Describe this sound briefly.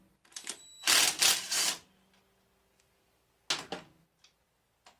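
Metal hand tools and parts clanking against the spokes and axle of a small dirt bike's rear wheel during axle-nut removal: about five clusters of sharp metallic clinks.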